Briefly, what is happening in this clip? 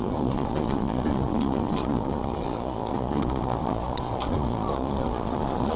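Electric commuter train running, heard from inside the car: a steady rumble of wheels on the rails with frequent clicks and clacks over rail joints.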